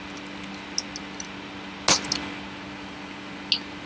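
Computer keyboard clicking: a few light taps and one sharper click about two seconds in, over a faint steady hum.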